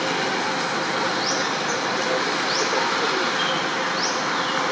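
Outdoor forest ambience: a steady insect drone, with a short, high, rising chirp about every one and a half seconds.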